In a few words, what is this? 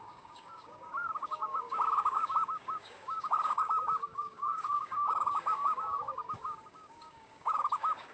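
zebra dove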